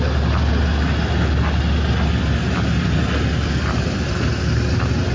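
Steady low rumble of a running engine, with faint scattered ticks.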